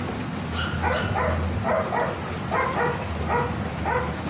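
A dog barking repeatedly, about eight short barks, some in quick pairs, over the steady hiss of rain.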